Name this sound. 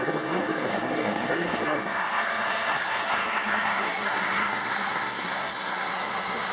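turboprop aircraft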